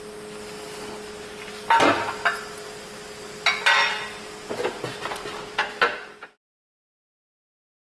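Metal clanks and clinks of tools and bolts as a transmission crossmember is refitted under a car, a few separate knocks over a steady low hum. The sound cuts off abruptly about six and a half seconds in.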